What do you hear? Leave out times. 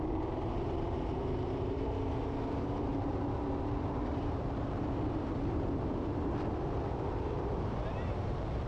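A V8 performance car with a 10-speed automatic accelerating hard at full throttle, its engine pitch climbing through the gears as speed builds from about 60 to over 130 mph. It is heard from inside the car under heavy wind and road noise.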